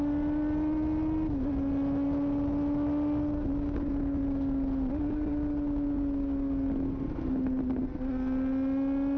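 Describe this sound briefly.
Suzuki GSX-R1000 inline-four motorcycle engine running at a steady low note.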